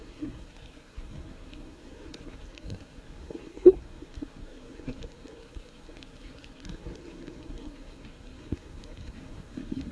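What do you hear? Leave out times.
Muffled underwater sound picked up by a camera in its waterproof housing: a low, uneven rumble of moving water with faint scattered clicks.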